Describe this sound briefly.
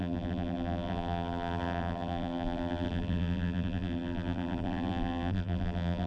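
Yamaha Virago 750 V-twin engine under way, heard from the saddle.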